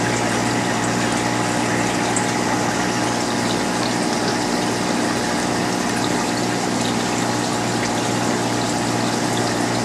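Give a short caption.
Aquarium pump running with a steady electric hum and an even hiss of air or water.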